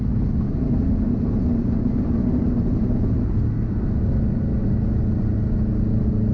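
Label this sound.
car engine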